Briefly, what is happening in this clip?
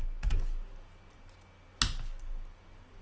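Computer keyboard typing.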